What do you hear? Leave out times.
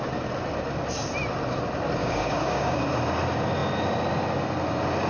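Tatra 815 8x8 truck's diesel engine labouring under load as it crawls over rough ground.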